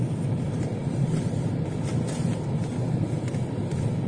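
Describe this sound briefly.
A car driving along a snow-covered street, with a steady low rumble of engine and tyres.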